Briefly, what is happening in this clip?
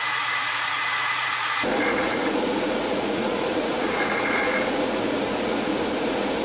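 Pulsed TIG welding arc from a PrimeWeld TIG225X on a steel fillet joint: a steady hiss and hum with a fast, even pulsing as filler rod is laid into the puddle in spots.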